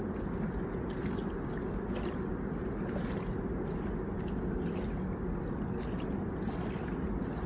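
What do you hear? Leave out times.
River water lapping at the bank: a steady low wash with faint small splashes and ticks scattered through it.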